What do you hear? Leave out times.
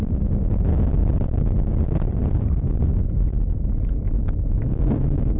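Heavy wind buffeting on the microphone almost drowns a racing Toyota Hilux's engine.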